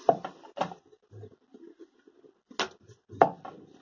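Wooden rolling pin rolling out a large thin round of maida dough on a wooden rolling board: soft rubbing with four sharp knocks of wood on wood as the pin and board clack together.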